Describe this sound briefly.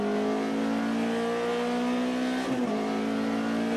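In-cabin sound of a Peugeot 106 rally car's four-cylinder engine driven hard. The engine pitch climbs steadily and drops sharply again and again as it runs up through the gears and comes off for corners.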